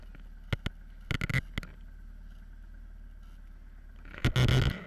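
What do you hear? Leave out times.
Minibike engine heard from a camera mounted on the bike, running with heavy wind and road noise.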